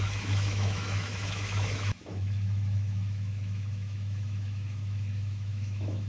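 Water gushing from a pipe spout into a pond, stopping abruptly about one and a half seconds in. A steady low hum runs beneath it and carries on alone after the water stops.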